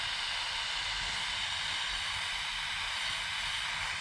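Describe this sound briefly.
Steady, even hiss with a low rumble underneath, unchanging throughout.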